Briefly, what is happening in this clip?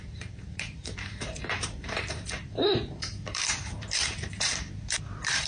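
Close-up chewing of a chocolate-coated ice cream bar: an irregular run of sharp crackles and crunches as the hard chocolate shell breaks between the teeth.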